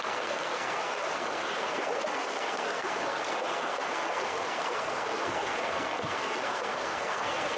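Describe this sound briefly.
Creek water running over a shallow, rocky bed.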